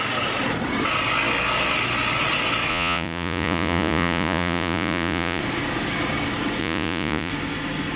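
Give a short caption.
Drill press motor running steadily while a Forstner bit bores into a wooden mallet-head block. A rough, scraping cutting noise fades and comes back several times as the bit is eased up and fed down again to clear the shavings.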